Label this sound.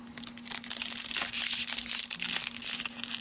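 cellophane wrapper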